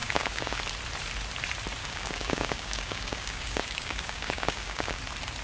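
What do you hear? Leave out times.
Gentle rain falling steadily, with many individual drops ticking sharply on nearby surfaces over a soft hiss.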